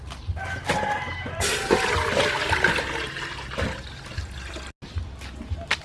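Water and coconut milk poured from a metal bowl into an aluminium pot: a loud, splashing pour starting about one and a half seconds in and lasting about two and a half seconds, with a few light knocks before and after.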